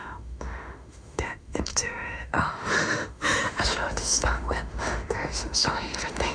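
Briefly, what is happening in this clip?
A woman whispering to the camera, close to the microphone.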